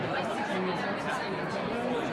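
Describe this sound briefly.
Indistinct chatter of many people talking at once.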